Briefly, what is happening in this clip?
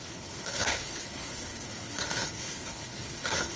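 Kitchen knife slicing shallots on a plastic cutting board.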